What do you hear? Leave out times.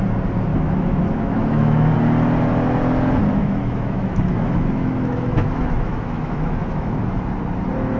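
Aston Martin GT4 race car's V8 engine at racing speed, its pitch climbing and falling again and again as it accelerates out of corners and comes off the throttle for braking and downshifts.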